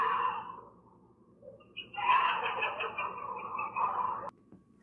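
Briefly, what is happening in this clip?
Harsh screaming and yelling played back through a small phone speaker, thin and tinny.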